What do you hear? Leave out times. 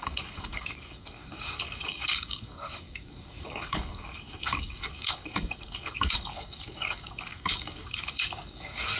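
Close-miked eating of spicy champon noodles in soup: wet chewing and small mouth clicks throughout.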